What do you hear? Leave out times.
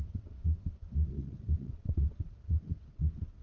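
Human heartbeat picked up by a microphone pressed against the chest.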